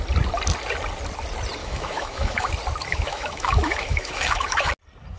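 Running or trickling water with scattered small splashes and a low, uneven rumble, cutting off abruptly near the end.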